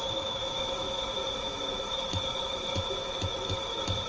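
A steady high-pitched electrical whine over a faint hum, with a few faint short clicks in the second half.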